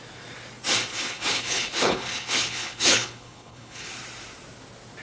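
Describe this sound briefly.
A man breathing forcefully through his nose.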